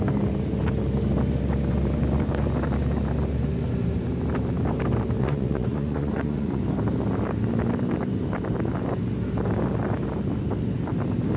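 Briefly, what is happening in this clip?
Many motorcycle engines running together in a group ride, heard from one of the moving bikes.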